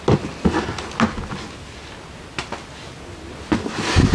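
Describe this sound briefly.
Hardcover sound books being handled and laid on a table: several separate knocks and thumps.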